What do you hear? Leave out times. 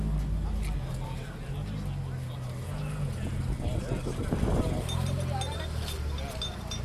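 A car engine running close by, a low rumble whose pitch steps up and down with light throttle, under the chatter of a crowd.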